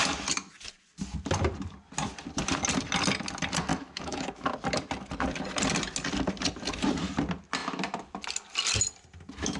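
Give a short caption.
Irregular clatter and knocks of a plastic bucket and hand tools being handled and set in place inside a sink base cabinet, under the drain trap.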